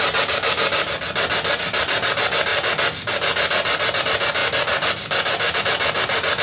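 Spirit box sweeping through radio stations: a rasping static hiss chopped into rapid, even pulses, about five or six a second.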